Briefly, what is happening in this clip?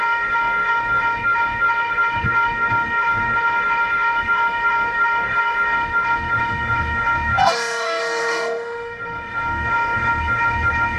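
Freight train wagons rolling over a bridge.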